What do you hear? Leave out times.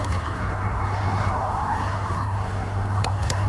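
Steady road and traffic noise heard while riding along a city road, with a few sharp clicks and knocks.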